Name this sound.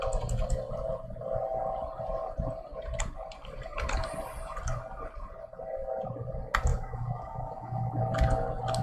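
lawn mower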